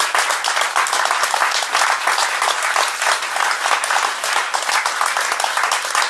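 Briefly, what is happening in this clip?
Audience applauding, many hands clapping steadily without a break.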